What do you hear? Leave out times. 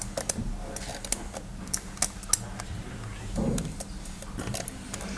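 Irregular crackling clicks of small electrical sparks as a live stranded copper conductor is touched to and drawn away from another conductor. This is a simulated series arc fault on a mains circuit carrying a 4 kW load, heard over a faint steady hum.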